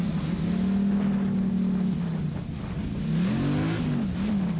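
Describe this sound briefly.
An ATV engine, heard from the seat, revving up and down as the throttle opens and closes on a rough dirt trail, with wind rushing over the microphone.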